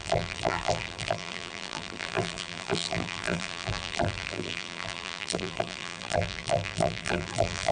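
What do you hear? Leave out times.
Eel and catfish deep-frying in a wok of oil, a steady sizzle.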